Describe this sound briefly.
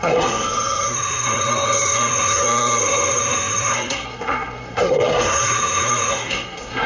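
Electric hydraulic power unit of a four-post car lift running in two spells.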